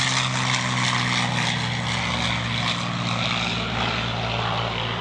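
Grumman OV-1 Mohawk's twin turboprop engines during a flypast: a steady propeller drone with a hissing turbine note on top, slowly fading towards the end.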